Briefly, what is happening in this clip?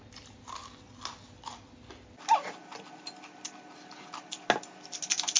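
Chewing and crunching a mouthful of shaved-ice dessert, with scattered small clicks.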